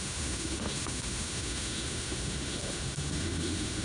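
Green beans and onion sizzling steadily in a frying pan over a wood fire, with a few sharp clicks about a second in and again near the end.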